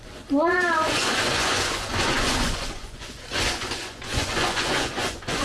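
Crumpled brown packing paper and cardboard rustling and crinkling in uneven bursts as hands dig through a parcel.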